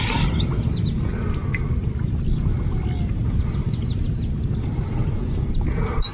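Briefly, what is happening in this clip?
Steady low wind rumble on the microphone, with repeated short rustles and snaps of branches and leaves as someone climbs through a fallen tree.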